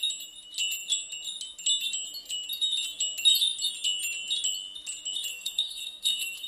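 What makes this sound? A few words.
wind chimes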